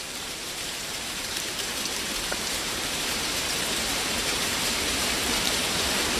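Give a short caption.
Rain falling, with scattered drop ticks, swelling slowly and steadily louder as it fades in.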